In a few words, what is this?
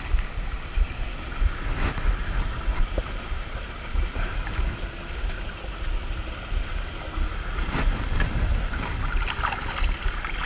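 water splashing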